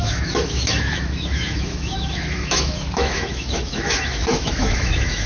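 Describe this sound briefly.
Chickens clucking in short scattered calls, with sharp clicks and knocks of cooking at intervals.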